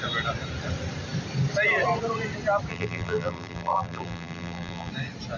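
Men talking in short, broken phrases over a steady low rumble.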